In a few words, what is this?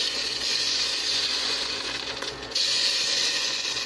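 whirring noise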